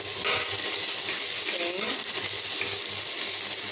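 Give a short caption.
Chopped garlic, shallots and ginger frying in a stainless steel pot with a steady sizzle. A metal ladle stirs them and knocks against the pot a couple of times early on.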